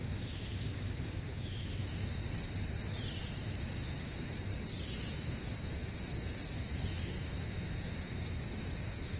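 Steady high-pitched insect chorus from the woods, with a faint falling chirp repeating every second or two over a low outdoor rumble.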